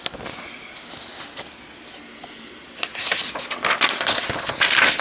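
Printed paper sheets being handled and turned: a few sharp clicks, then louder crackling rustles from about three seconds in.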